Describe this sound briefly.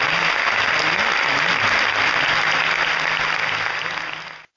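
A large audience applauding steadily in a theatre hall, a long ovation.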